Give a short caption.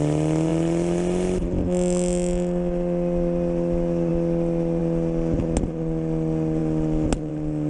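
Volvo 240 Turbo's turbocharged four-cylinder heard at the exhaust tip while parked and revved.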